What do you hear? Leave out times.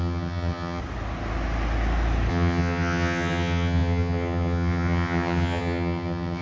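Road traffic passing close by: several cars and a truck go past one after another, each bringing a swell of tyre and engine noise that rises and fades over a steady low engine hum.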